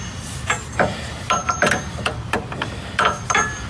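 A dozen or so short metallic clicks and clinks, irregularly spaced and a few ringing briefly, as a hand tool works against the steel of a Jeep's front track bar mount.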